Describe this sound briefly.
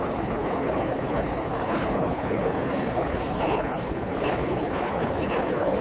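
Stainless-steel New York City subway train running alongside the station platform: a steady rumble and rattle of steel wheels on rail.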